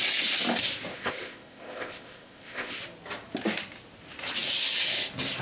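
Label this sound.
kitchen handling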